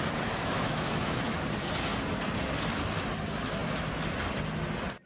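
Car-carrier truck driving on a road: a steady engine and road-traffic noise that cuts off suddenly near the end.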